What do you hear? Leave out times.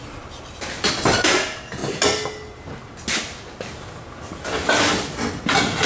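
Loose metal car parts, chrome trim rings and sheet-metal pieces, clanking as they are handled and set down. The knocks come at irregular intervals, some with a brief metallic ring.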